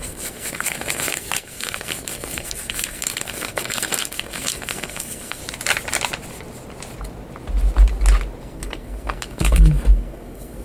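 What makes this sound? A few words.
food pouch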